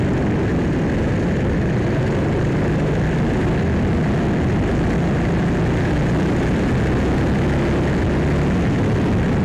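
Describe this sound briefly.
Go-kart engine running hard and loud, heard close up from the kart itself, its note holding steady through the lap with small rises and falls as the kart corners.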